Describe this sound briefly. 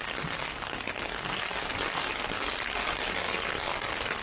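Steady rain pattering on a clear plastic umbrella overhead: many small sharp drop hits over an even hiss.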